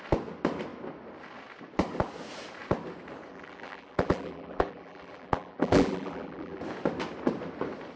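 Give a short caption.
Fireworks going off: a string of sharp bangs and pops over a crackling hiss.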